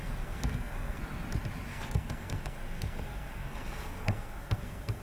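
Computer keyboard keys clicking now and then, a dozen or so scattered keystrokes at an uneven pace, the first one near the start the loudest.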